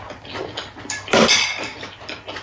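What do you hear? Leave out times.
Eating utensil clinking against a ceramic plate.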